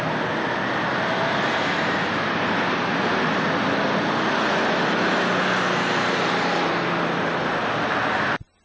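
Steady city street traffic noise from passing cars and buses, briefly cutting out near the end.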